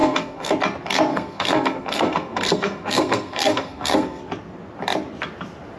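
13mm ratcheting wrench clicking in short strokes, about two a second, as a load bar clamp nut is snugged onto its bolt. The strokes stop about four and a half seconds in, with one more click a little later.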